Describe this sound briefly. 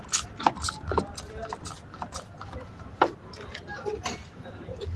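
Handheld plastic spray bottle being squeezed rapidly to mist potted plants.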